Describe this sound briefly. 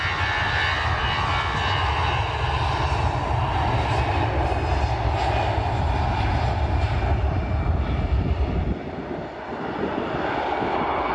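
The two CFM56-5B turbofans of an Airbus A320-214 spool up to takeoff power: a rising whine that climbs, levels off.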